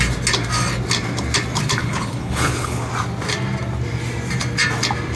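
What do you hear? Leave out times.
Driveshaft center bearing and rubber flex coupling rattling, with irregular sharp clicks and knocks over a steady low hum. The owner takes the bearing and coupling for blown, and the clicking comes with the heavy vibration in the driveline.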